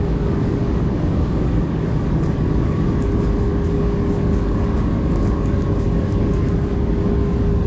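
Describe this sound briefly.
Airbus A320 cabin noise in flight: a steady, loud rumble of airflow and the IAE V2500 engines.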